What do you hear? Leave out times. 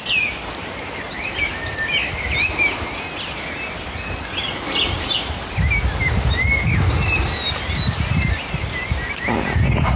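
Several birds singing in short chirps and whistles over a steady, high insect buzz.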